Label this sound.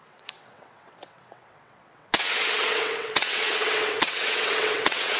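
rifle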